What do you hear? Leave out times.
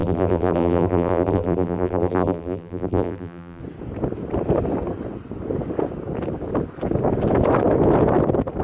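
Wind buffeting the phone's microphone in gusts, a loud rumbling noise that rises and falls.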